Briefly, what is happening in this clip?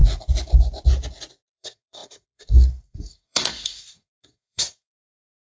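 Fineliner pen scratching across watercolour paper in quick scribbled strokes, with dull knocks of pen and hand on the pad against the wooden desk. The strokes come in bursts.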